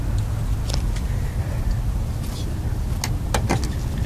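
Car engine idling steadily, with a few light, irregular clicks from the spark tester being handled.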